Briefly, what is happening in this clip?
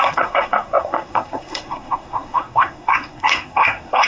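Guinea pigs squeaking in two long bouts of rapid, repeated squeaky calls, a few sharp clicks first.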